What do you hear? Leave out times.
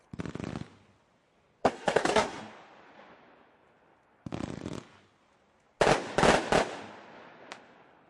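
Weco Overpressure 176-shot 20 mm compound firework cake firing.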